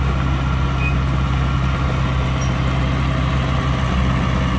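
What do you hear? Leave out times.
Heavy diesel engine of earthmoving machinery running steadily.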